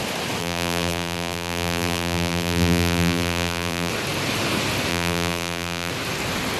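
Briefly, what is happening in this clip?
Heavy rain mixed with hail pelting down, growing steadily louder.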